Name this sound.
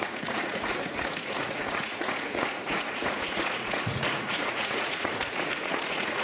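audience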